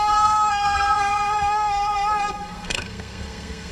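A man's voice swoops up into one long, high, held note with a slight waver, sustained for about two and a half seconds before cutting off. A short click follows about three seconds in.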